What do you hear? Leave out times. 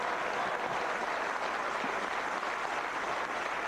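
Spectators applauding a won point.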